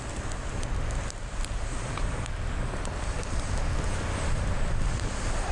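Small campfire of wet, freshly laid sticks burning, crackling with scattered sharp pops over a steady low rumble.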